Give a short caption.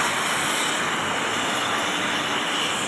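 Oxy-fuel gas cutting torch hissing steadily as its oxygen jet cuts through an iron billet, with a few short crackles.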